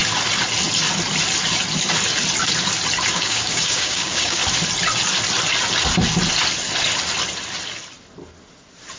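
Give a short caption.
Kitchen tap water running onto cooked noodles in a stainless-steel mesh strainer while a hand rubs and tosses them to rinse them.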